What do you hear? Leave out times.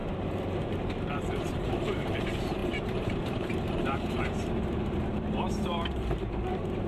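Goggomobil's small two-stroke twin engine running steadily as the car drives along, heard from inside the car together with road noise.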